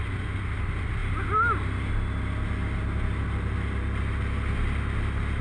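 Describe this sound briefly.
Can-Am Outlander ATV engine running steadily while riding along at an even speed, with wind noise on the helmet microphone.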